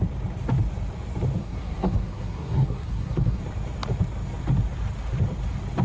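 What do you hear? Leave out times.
Coal train's hopper cars rolling past: a steady low rumble with many sharp clicks and knocks. Heard from inside a car's cabin.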